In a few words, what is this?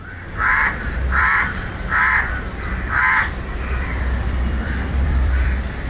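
crow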